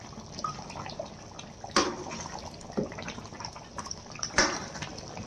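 A metal ladle stirring chicken pieces through thin gravy in a metal kadhai, the liquid sloshing, with two sharp clinks of the ladle against the pan, one about one and a half seconds in and one about four and a half seconds in, and a few lighter knocks.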